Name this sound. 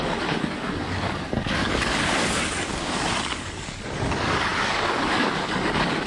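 skis on snow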